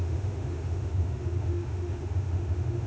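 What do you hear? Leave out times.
Chopped onions and tomatoes frying in oil in a pan, a steady sizzle over a constant low hum.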